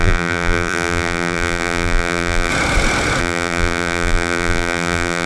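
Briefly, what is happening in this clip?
A mountain stream rushing over rocks, a steady water noise.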